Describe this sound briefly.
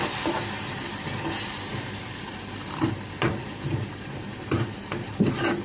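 Tomato gravy sizzling in a non-stick pan on the stove while a spatula stirs it, with a few sharp scrapes and knocks of the spatula against the pan.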